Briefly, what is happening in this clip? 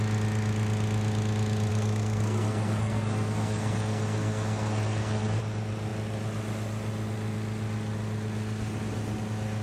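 Petrol-engine balloon inflator fan running steadily, blowing air into a hot-air balloon envelope.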